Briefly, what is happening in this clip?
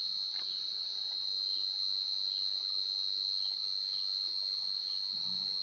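Steady, shrill insect chorus droning without a break.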